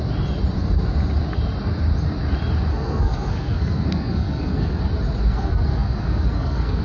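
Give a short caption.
Outdoor evening ambience: insects keep up a steady high drone with scattered faint chirps, over a constant low rumble.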